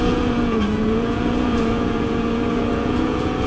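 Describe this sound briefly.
Turbocharged Honda K20 2.0-litre four-cylinder engine of a land speed CRX at full throttle, heard from inside the car.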